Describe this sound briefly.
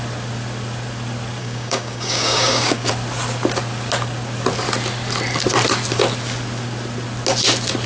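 Packaging on a DVD box set being torn open and crinkled by hand.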